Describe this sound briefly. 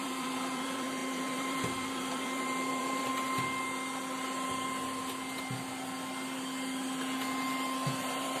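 Milagrow Seagull robot vacuum cleaner running.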